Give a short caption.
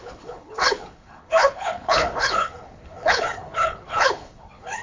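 A dog barking and yipping at cats in quick, repeated runs.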